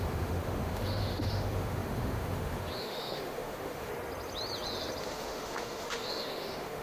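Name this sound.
bird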